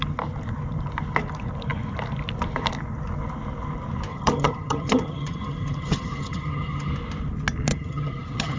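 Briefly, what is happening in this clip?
Stainless steel canteen cup and wood stove being handled: scattered metal clinks, ticks and scrapes over a steady low hum while water is heated on the stove top.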